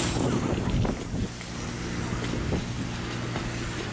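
Pressure washer's engine running with a steady hum, with the spray hissing on the roof tiles only at the very start. Two short bumps come about half a second and a second in.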